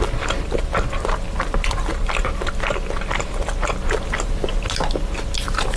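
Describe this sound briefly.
Close-miked chewing and biting of a cold glass-noodle, vegetable and shrimp dish (yangjangpi). It comes as a dense, irregular run of wet mouth clicks, smacks and small crunches.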